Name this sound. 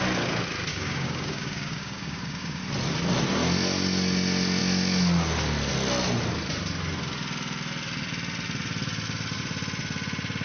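small engine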